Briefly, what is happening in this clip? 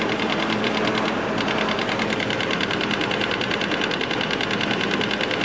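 Cordless electric winch running steadily, paying out cable to lower a boat trailer down a steep ramp, a fast even motor-and-gear buzz.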